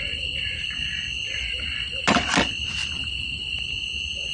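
Steady high chirring of night insects, broken about two seconds in by two sharp cracks about a third of a second apart.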